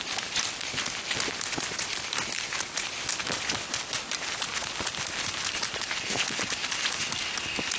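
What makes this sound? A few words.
campfire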